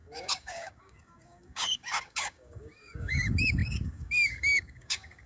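Rainbow lorikeets screeching in short, shrill calls as they crowd in to feed, with a string of arched, repeated calls in the second half. A low rumble sits under the calls for about a second, a little past the middle.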